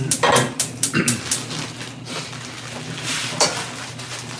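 Cookware and utensils being handled at a gas stove: a run of irregular clicks and clinks in the first second and a half, and one more sharp knock about three and a half seconds in, over a steady low hum.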